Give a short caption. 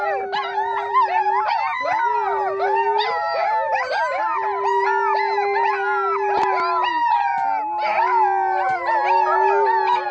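A group of pups howling together: many short, overlapping howls that rise and fall, growing into a dense chorus.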